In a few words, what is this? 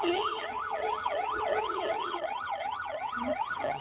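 siren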